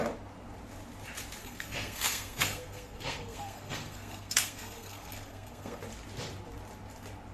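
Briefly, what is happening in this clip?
Clear plastic packing sleeve crinkling and rustling in short bursts as it is worked off the sections of a new fishing rod, with a few sharp clicks and taps.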